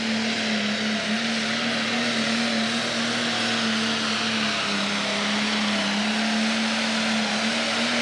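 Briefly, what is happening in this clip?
Pro Stock pulling tractor's diesel engine running flat out under load as it drags the weight sled, a steady loud drone.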